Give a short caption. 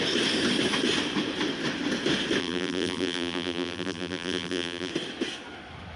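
Passenger coaches rolling past close by, their wheels clattering rhythmically over the rail joints.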